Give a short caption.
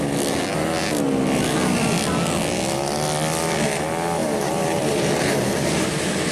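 Several minimoto dirt bike engines revving together in a race, their pitches rising and falling as the riders work the throttle through the dirt track's turns and bumps.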